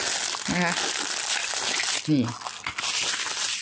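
Clear plastic packaging bag crinkling and rustling as it is handled and pulled off a watch-strap link remover tool.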